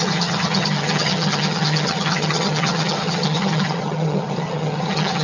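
A plastic shaker cup of water and G Fuel energy-drink powder being shaken hard by hand: the liquid sloshes and the cup rattles in a rapid, steady rhythm, over a steady low hum.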